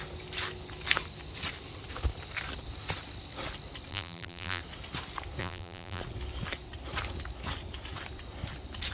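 Footsteps on a leaf-strewn dirt forest trail, about two steps a second. A steady, thin, high insect trill runs underneath.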